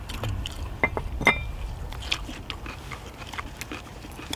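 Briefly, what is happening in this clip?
People eating spicy stir-fried chicken (dakgalbi): close-up chewing with many small, scattered mouth clicks and smacks and the odd tap of chopsticks on bowls, over a steady low rumble.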